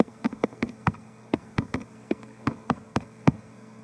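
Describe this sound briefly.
Keystroke clicks from typing a short note on an iPad's on-screen keyboard.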